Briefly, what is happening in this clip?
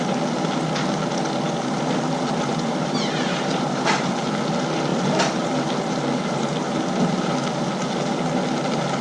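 A stainless-steel stock pot of curry broth at a steady boil.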